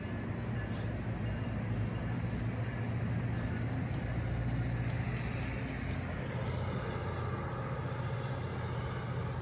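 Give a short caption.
MARC commuter train's bilevel passenger coaches rolling past as the train departs, a steady low rumble of wheels on rail and running gear.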